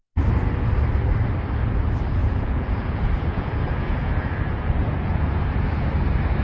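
Steady outdoor town ambience of distant road traffic: a low rumble with an even hiss above it. It cuts out for a moment right at the start.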